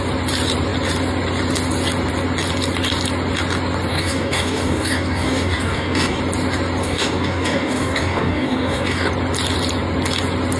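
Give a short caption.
Close-miked chewing of crunchy charcoal: a steady run of small crunches and crackles as it is bitten and ground between the teeth, with a few louder, sharper cracks.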